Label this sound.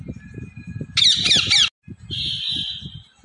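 parrot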